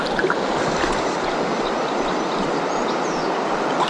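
Steady rush of a shallow, pebbly river's current rippling past, with a few faint ticks about a third of half a second in.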